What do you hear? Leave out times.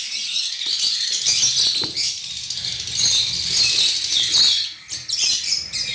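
Flock of small aviary birds chattering and chirping continuously, with scattered clicks and knocks.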